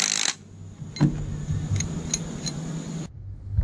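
Cordless power driver with a socket running in one short burst of about half a second, spinning two nuts tight against each other on a long bolt. A few light metal clicks follow.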